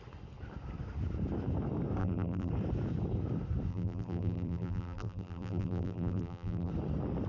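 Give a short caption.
Mountain bike riding along a leaf-covered dirt trail.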